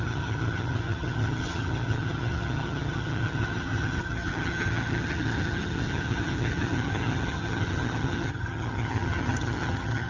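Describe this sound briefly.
Diesel freight locomotives approaching under power, a steady low engine rumble.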